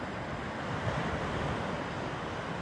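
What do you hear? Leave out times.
Baltic Sea surf washing onto a sandy beach, a steady rush of small breaking waves that swells a little a couple of times, with wind buffeting the microphone.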